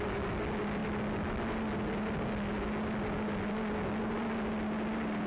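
JJRC X1 brushless quadcopter's motors running in flight, a steady hum that dips slightly in pitch near the end, under a loud rush of gusting wind on the drone-mounted camera's microphone.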